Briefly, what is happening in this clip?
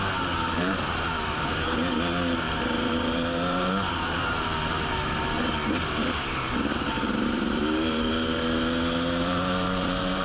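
Enduro dirt bike engine under throttle on the trail.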